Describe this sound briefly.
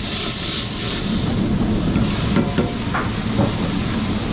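Food sizzling in a hot pan, with a few sharp utensil clicks.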